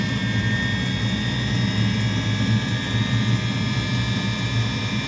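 Eberspacher D9W diesel water heater running just after lighting: a steady combustion roar with the whine of its combustion-air fan, the whine drifting very slightly lower.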